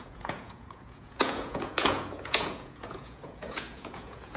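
Hands handling packaging and small parts: a series of sharp crackles and clicks, the loudest about one and a half seconds in.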